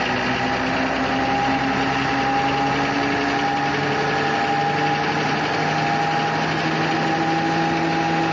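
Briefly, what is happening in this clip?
500 kVA Cummins diesel generator set running under a water-resistance load, its electrodes dipped in a drum of water.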